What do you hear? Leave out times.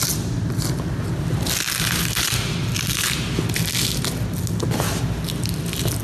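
Knife slicing through fat and membrane as the inside skirt is separated and peeled off a Kuroge Wagyu beef outside plate: irregular short scraping, tearing and crackling strokes, several in quick clusters, over a steady low hum.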